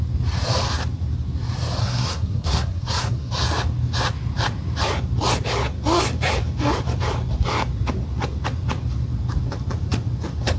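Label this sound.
sponge on leather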